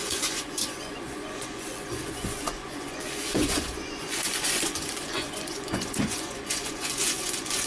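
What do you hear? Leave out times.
Unboxing handling noises: cardboard and plastic wrapping rustling.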